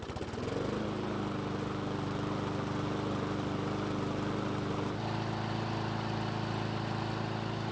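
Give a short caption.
Briggs & Stratton engine on a walk-behind rotary mower being pull-started.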